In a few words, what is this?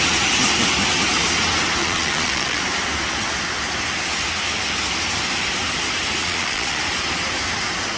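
waterfall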